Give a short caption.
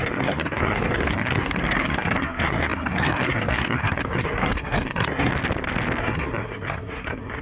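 Wind buffeting the microphone of a camera on a moving BMW R 1200 GS Adventure, over the steady drone of the motorcycle's flat-twin engine.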